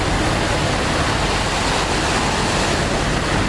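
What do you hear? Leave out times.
Steady low drone of boat engines under a constant rush of water and wind noise.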